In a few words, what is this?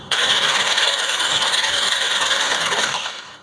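power tool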